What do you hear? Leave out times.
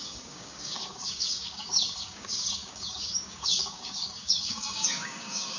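Birds chirping continuously in quick, high-pitched notes.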